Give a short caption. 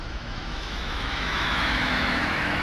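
City buses driving on a wet test track, engine noise and tyre spray heard from the trackside.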